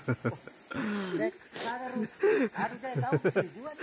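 Men's voices calling and talking in short bursts, over a steady high-pitched insect drone.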